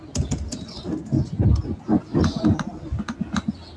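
Typing on a computer keyboard: a quick, irregular run of keystrokes, each a sharp click with a low thud.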